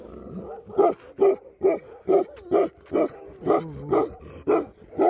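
Dog barking in a steady run, about two barks a second, starting about half a second in.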